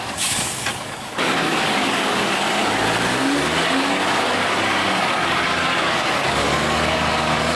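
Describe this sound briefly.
Csepel D-566 6x6 truck's diesel engine working off-road.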